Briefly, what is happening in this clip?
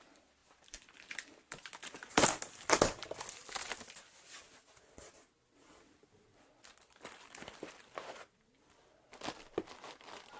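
A cardboard shipping box being unpacked.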